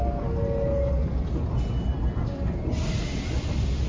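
R68-series Q subway train standing at the platform with a steady low rumble, a two-note descending chime in the first second, then a hiss of air that starts about three seconds in.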